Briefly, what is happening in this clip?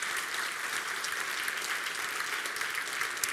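Audience applauding steadily, the many hand claps blending into an even patter.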